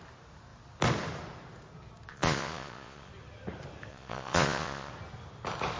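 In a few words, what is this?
fireworks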